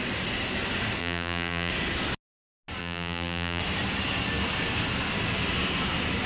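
Steady supermarket ambience: an even, dense wash of noise with no distinct events. It drops to dead silence for about half a second, roughly two seconds in, then resumes the same.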